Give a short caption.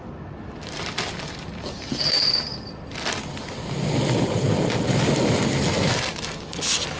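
Thin, crisp, clear plastic bag crinkling and rustling as a kitten pounces into it and wriggles inside.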